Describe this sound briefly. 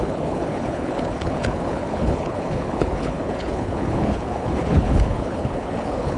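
Steady rush of a whitewater river, with a few light clicks and rustles as aluminium coaming rods are worked into the sleeve around a packraft's cockpit rim.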